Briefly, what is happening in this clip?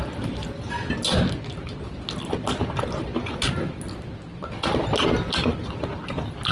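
Close-miked wet chewing and lip smacking of rice and fish curry eaten by hand, with fingers squishing and mixing rice on the plate between mouthfuls. The sounds are irregular short smacks and clicks.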